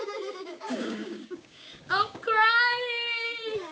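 Muffled, mumbled voices through a mouthful of marshmallows, then about two seconds in a child's voice holds one long, steady high note for about a second and a half.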